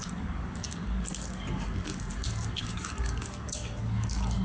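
Close-up mouth sounds of people eating sauce-covered chicken wings: wet chewing and lip smacks, heard as an irregular scatter of small sharp clicks.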